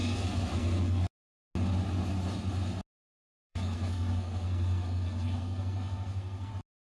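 Diesel multiple unit train running with a steady low engine drone, cut off abruptly to dead silence three times for about half a second each.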